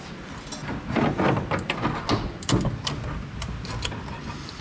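Irregular sharp clicks and light metallic knocks of hand work with tools and parts on an old truck, one after another at uneven spacing and loudest through the middle.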